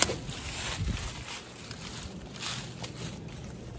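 Wind rumble and handling noise on a handheld phone microphone as its carrier walks, with a few faint knocks and rustles.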